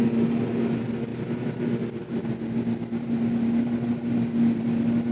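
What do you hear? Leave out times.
Claas Jaguar 950 self-propelled forage harvester running steadily under load while chopping standing maize for silage: a constant hum with a steady mechanical rush, heard from inside the cab.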